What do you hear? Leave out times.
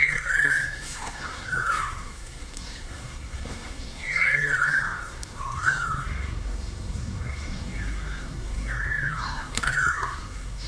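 A bird chirping in short whistled notes, many of them falling in pitch, repeated irregularly over and over. Now and then there are knocks and a clatter from circuit boards and cables being handled.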